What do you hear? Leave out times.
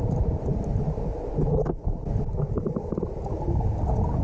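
Muffled underwater audio from a GoPro held in a river: a dense, low rumble of moving water. A few short knocks.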